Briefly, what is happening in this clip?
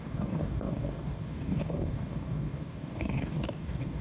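A domestic cat purring faintly while it is stroked, with soft rustles and light clicks from the handling.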